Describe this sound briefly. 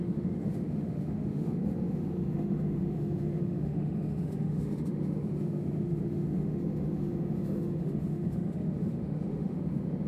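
Steady cabin noise of a jet airliner taxiing after landing, heard from inside the cabin: the engines at idle and the airflow make an even, low hum that holds at one level throughout.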